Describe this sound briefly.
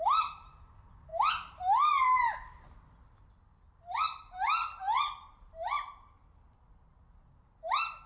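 Bird calls.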